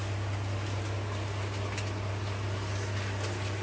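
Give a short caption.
A steady low mechanical hum with an even hiss.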